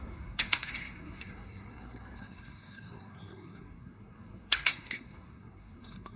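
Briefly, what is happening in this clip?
Glassware clinking: a small glass bowl knocks against a glass mixing bowl in three brief clusters of sharp clinks as salt, peppercorns and chopped green chillies are tipped into ground urad dal batter.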